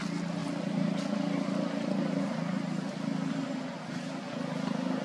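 An engine running steadily, a low even hum with a hiss over it.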